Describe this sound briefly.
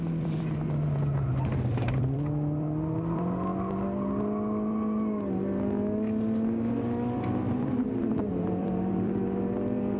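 Citroën Saxo VTS's 1.6-litre four-cylinder engine heard from inside the cabin, driven hard on track: loud and steady, with the revs dropping and climbing again several times as gears are changed.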